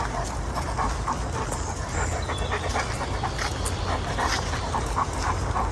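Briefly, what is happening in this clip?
Greater Swiss Mountain Dog panting steadily as it walks, with short repeated footstep sounds on a dirt path.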